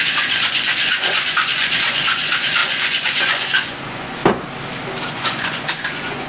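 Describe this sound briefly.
Boston cocktail shaker, a metal tin capped with a mixing glass, shaken hard with ice.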